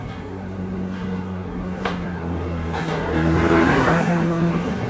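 Street traffic: a motor scooter passing close by, loudest about four seconds in, over a steady engine hum. A single sharp click about two seconds in.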